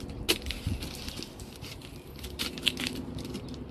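Taped cardboard box being opened by hand: packing tape and cardboard crinkling and scraping, with a few sharp clicks, the loudest about half a second in and near three seconds.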